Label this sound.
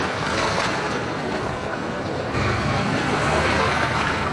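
floodwater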